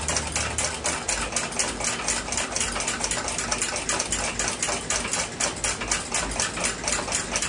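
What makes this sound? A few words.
clock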